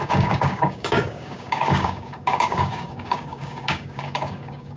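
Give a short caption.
Irregular clicks, scrapes and plastic creaks as gloved hands work an oven-warmed Mercedes G63 headlight housing, pulling the old softened lens glue out of its channel.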